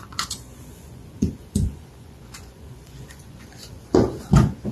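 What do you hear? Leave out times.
Light clicks and knocks of a plastic DJI Mavic Air 2 drone and a small screwdriver being handled: a few isolated clicks.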